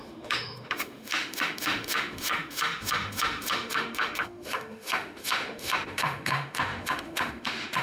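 Chinese cleaver dicing red onion on a cutting board: a steady run of blade knocks, about four a second, stopping near the end.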